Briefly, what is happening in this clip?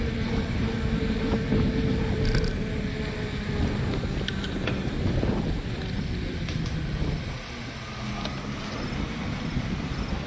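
Wind rushing over the microphone of a camera on a moving bicycle, with the rumble of tyres on asphalt.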